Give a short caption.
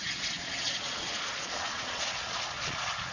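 Eurofighter Typhoon's twin jet engines as it comes in to land and touches down.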